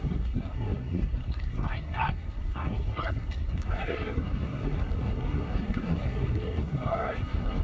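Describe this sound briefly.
Strong wind buffeting the microphone, a steady low rumble.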